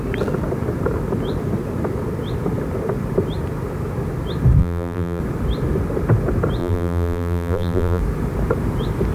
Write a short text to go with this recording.
A hydrophone in a small water filled hollow in the trunk of a small tree between two branches. You can hear the movement of the branches as they sway in a light breeze.